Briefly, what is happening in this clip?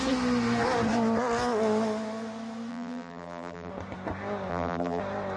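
Rally car passing at speed, its engine revving with quick rises and falls in pitch.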